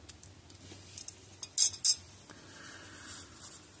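Two short, sharp clicks about a third of a second apart near the middle, with faint small ticks around them, from tweezers and small tools handling a thin plastic hose on a scale model's front fork.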